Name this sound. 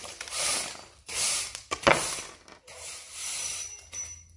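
broom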